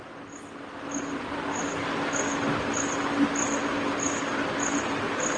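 A cricket chirping in a steady rhythm, short high chirps about every 0.6 s. Under it are a faint steady hum and a soft hiss.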